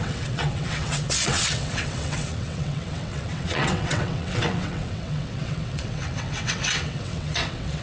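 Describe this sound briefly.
Metal parts of a bicycle rear sprocket mount being handled and fitted by hand: scattered small clicks, knocks and short scrapes.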